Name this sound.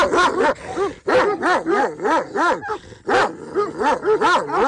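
dog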